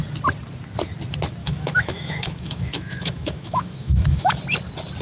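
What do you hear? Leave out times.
Young grey francolins (teetar) digging and pecking in dry, loose soil: scattered dry scratches and clicks, with soft short rising peeps now and then.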